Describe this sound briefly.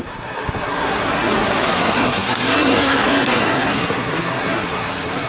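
A car passes close by on a snowy road.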